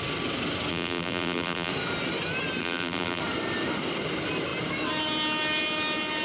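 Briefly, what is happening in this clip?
Passenger coaches of the KA Bukit Serelo train rolling slowly past on the rails, with steady wheel and rail noise and a few wavering high squeals.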